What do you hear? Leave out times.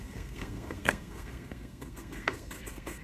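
Yellow colored pencil scratching on paper, colouring in with quick, even back-and-forth strokes, faint, with a few louder taps of the pencil.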